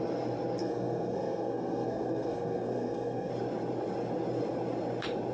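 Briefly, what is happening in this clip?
Steady hum of room machinery.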